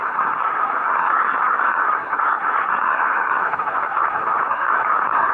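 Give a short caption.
Mountain bike ridden over rough, wet and icy dirt.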